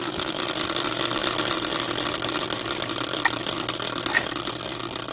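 Homemade caster-wheel spinner turning freely after a hand spin, its pointer giving a fast, continuous rattle of ticks against the wheel's edge that slowly gets quieter.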